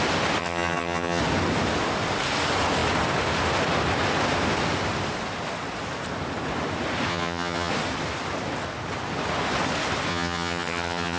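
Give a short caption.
Ocean surf breaking on the shore.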